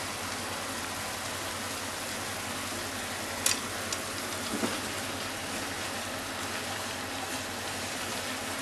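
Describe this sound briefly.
Sliced pork and onions sizzling in a frying pan in bubbling ginger-soy sauce: a steady frying hiss with scattered sharp pops and crackles.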